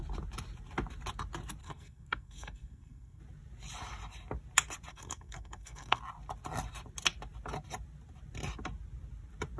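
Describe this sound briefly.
Origami paper being folded and creased by hand: rustling, crinkling and scraping of the paper in short irregular crackles, with a couple of brief lulls.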